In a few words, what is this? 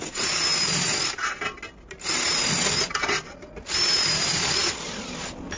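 hacksaw and drill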